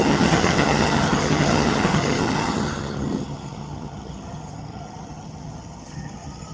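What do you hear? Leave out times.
Level crossing alarm ringing steadily.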